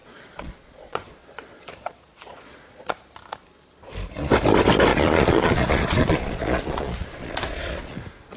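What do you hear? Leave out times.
Wild boar pushing through deep snow.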